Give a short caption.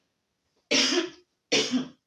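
A woman coughing hard in a choking fit.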